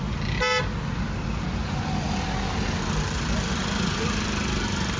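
A vehicle horn gives one short toot just under half a second in, the loudest sound, over the steady low rumble of traffic heard from inside a car cabin.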